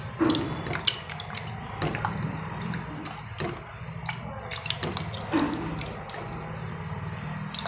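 Water sloshing and splashing in a stainless steel bowl as a hand rubs and swishes pieces of salted dry fish in hot water to wash them, with small clicks and knocks of the pieces and fingers against the bowl.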